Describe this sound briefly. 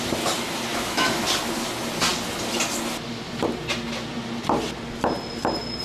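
A gloved hand stirs and handles halved green grapes in a plastic tub, making soft irregular squishes and clicks.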